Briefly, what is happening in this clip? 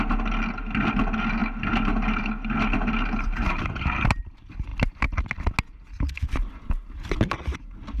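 Hesston 4590 small square baler running close up, its pickup and packer feeding hay with a steady mechanical clatter and a regular beat of clicks.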